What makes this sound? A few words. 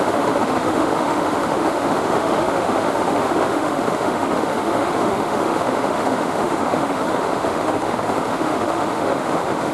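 rain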